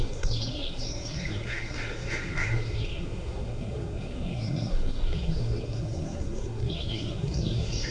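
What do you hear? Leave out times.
Wild turkey gobbling, a series of rapid rattling calls in two bouts.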